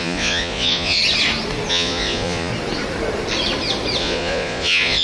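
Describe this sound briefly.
Birds chirping in quick runs of short high notes that come and go in bursts.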